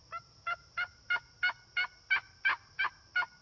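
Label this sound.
turkey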